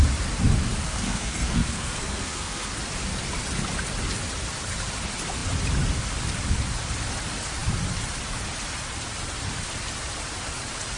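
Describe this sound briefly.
Steady rain falling.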